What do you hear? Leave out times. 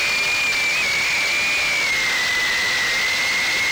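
Motors and 2-inch propellers of a GEPRC Cygnet FPV quadcopter in flight, a steady high-pitched whine whose pitch wavers slightly with throttle changes.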